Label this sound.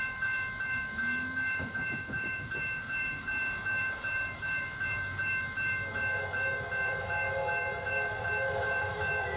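train horn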